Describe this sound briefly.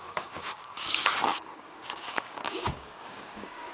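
Handling noise from a handheld camera on the move: scattered clicks, knocks and rustles.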